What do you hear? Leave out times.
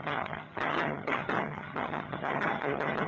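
Heavy hail falling, hailstones striking nearby hard surfaces in a dense, irregular clatter of sharp knocks over a steady hiss.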